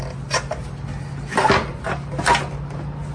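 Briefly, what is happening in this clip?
Scattered knocks, clicks and clunks as a 1994 Yamaha Virago XV535's fuel tank is worked loose by hand and bumps against the frame and nearby parts, over a steady low hum.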